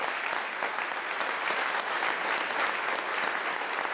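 Crowd applauding: dense, continuous hand-clapping from a room full of standing guests.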